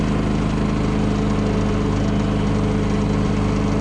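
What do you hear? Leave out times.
Small gasoline engine of a Woodland Mills HM130 portable bandsaw mill running steadily at an even speed.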